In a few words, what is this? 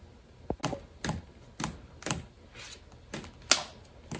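cat paw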